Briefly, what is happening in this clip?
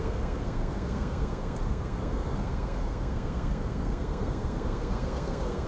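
Steady rushing of whitewater pouring from an open dam close by: an unbroken noise heaviest in the low end.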